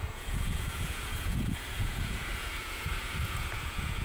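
Wind buffeting the microphone: irregular low rumbling gusts.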